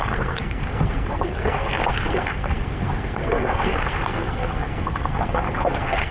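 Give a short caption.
Double-bladed kayak paddle dipping and pulling through the water, alternating sides.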